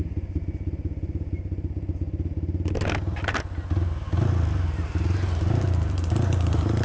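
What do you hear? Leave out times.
Yamaha Scorpio 225 single-cylinder engine breathing through an aftermarket Creampie slip-on exhaust, running at low speed under way with a steady low exhaust pulse, heard from the rider's seat.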